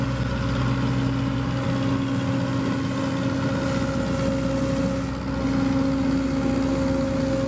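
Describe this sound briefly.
An engine idling steadily: a constant low hum with a few steady tones that does not change.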